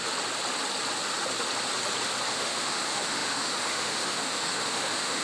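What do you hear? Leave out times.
Rock waterfall pouring over a stone ledge into a swimming pool: a steady splashing of falling water.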